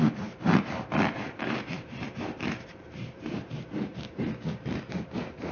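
Knife sawing back and forth down through a loaf of low-carb bread with a firm crust, a steady run of rasping strokes at about three a second.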